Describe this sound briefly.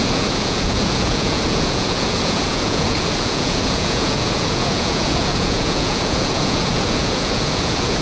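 A tall waterfall pouring into its plunge pool: a steady, unbroken rush of water.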